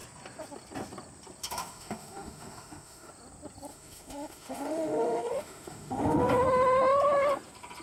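Hens calling as they come out onto the grass: faint scratching and pecking sounds, then a short wavering call about four seconds in and a longer, louder, steady drawn-out call about six seconds in.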